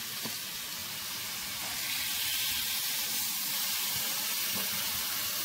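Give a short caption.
Chopped marinated beef skirt sizzling on a hot nonstick electric griddle, set at about 375–400°F: a steady hiss.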